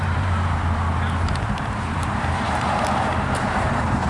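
Steady outdoor background rumble with a low hum that fades about one and a half seconds in, and a few faint clicks.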